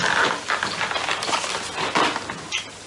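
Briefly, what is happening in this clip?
Cardboard advent calendar box being handled: a few faint clicks.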